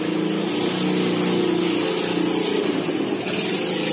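Steady engine hum with a few pitched tones, and a louder hiss coming in about three and a half seconds in.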